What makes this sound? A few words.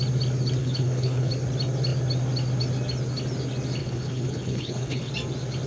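birds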